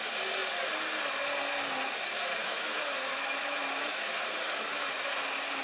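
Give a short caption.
Vintage Milwaukee 2-horsepower electric chainsaw with a 36-inch bar and rip chain, rip-cutting a holly log lengthwise under load.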